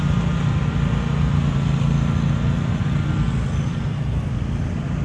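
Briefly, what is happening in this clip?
An engine running steadily: a constant low hum over a wash of background noise, with no break or change.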